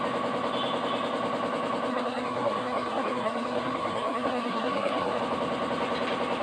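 A motor-driven machine running steadily, humming with a fast, even pulse.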